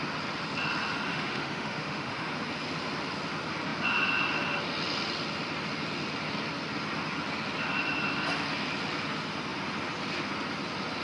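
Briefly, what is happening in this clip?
Steady drone of heavy construction machinery running.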